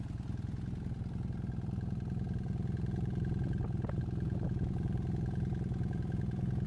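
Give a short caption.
BMW F800GS parallel-twin engine idling steadily through an aftermarket LeoVince carbon slip-on silencer.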